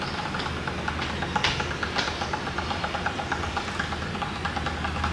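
A drumroll: rapid, light, evenly paced taps, a little louder about one and a half seconds in and just before the end, over a low steady hum.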